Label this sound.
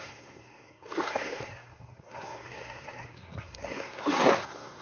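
water lapping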